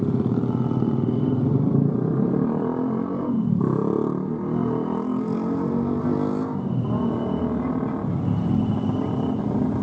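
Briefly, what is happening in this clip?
Road traffic at close range: the engines of trucks, buses, cars and motorcycles running as they pass in slow, heavy traffic.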